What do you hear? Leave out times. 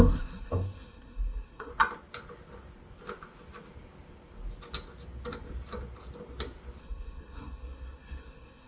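Lug bolts being started by hand through a steel wheel into a VW Beetle's hub: scattered metallic clicks and ticks as the bolts are turned and seat against the wheel, coming in clusters, with a few dull knocks.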